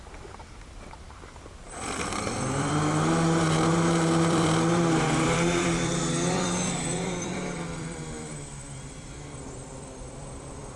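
Feiyu X4 quadcopter's motors and propellers spinning up suddenly about one and a half seconds in, buzzing loudly with a high whine, then easing off gradually over several seconds as the throttle comes down.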